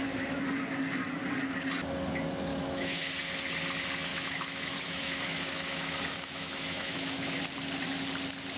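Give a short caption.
Food frying in hot oil in a wok.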